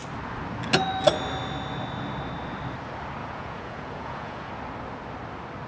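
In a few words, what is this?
doorbell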